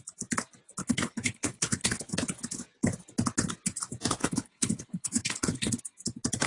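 Fast typing on a computer keyboard: a dense run of key clicks with a few brief pauses.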